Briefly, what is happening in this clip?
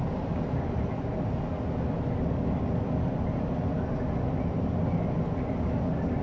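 Volvo 8500 bus heard from inside the passenger cabin while driving: engine and road noise in a steady low drone.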